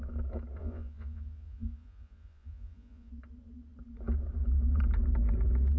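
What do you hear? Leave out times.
Wind buffeting the GoPro's microphone as a heavy low rumble with scattered light clicks.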